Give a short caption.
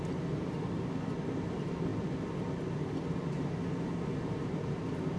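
A steady low mechanical hum, like a fan or air conditioner.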